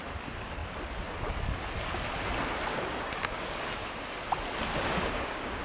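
Incoming tide water washing and lapping in the shallows among mangrove breathing roots, a steady rushing noise, with wind rumbling on the microphone.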